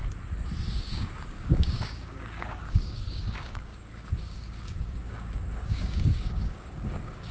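Footsteps on a grassy dirt track, heard close as irregular soft thuds over a low rumble, mixed with a few light clicks and rustles from handling the fly rod and line.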